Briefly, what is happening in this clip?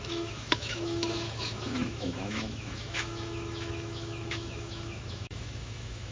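Small birds chirping with repeated short, falling calls, over the faint sizzle of fritters frying in oil. A few sharp clicks of the slotted steel spoon on the metal.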